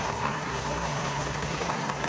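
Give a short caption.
Steady engine noise: a continuous rumble with a low, even hum.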